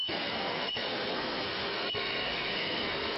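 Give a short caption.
Steady rushing noise of a jet aircraft in flight, heard in the cockpit over the radio intercom, with a faint high steady whine.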